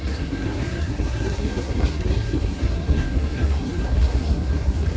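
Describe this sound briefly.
Freight cars of a CN freight train rolling past close by.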